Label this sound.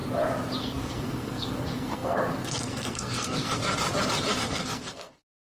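hand saw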